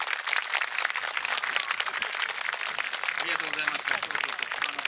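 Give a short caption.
Audience applauding.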